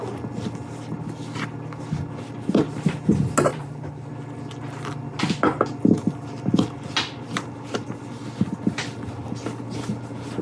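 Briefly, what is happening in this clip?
Spatula stirring flour and water into a thick batter in a stainless steel mixing bowl: soft, irregular scrapes and clicks as it drags through the flour and knocks the bowl.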